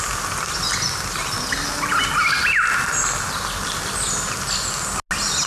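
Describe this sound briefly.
Forest songbirds chirping in many different voices.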